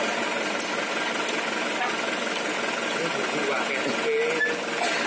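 Diesel engine of a light dump truck idling steadily while the truck stands after unloading, with a single sharp knock just after the start. A man's voice speaks briefly near the end.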